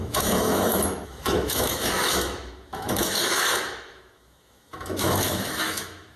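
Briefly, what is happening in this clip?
Cordless drill boring holes down through the pickup's bed floor, guided by a hitch mounting plate.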